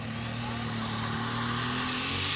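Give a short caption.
Turbocharged engine of a John Deere Light Super Stock pulling tractor revving up as it launches a pull against the sled.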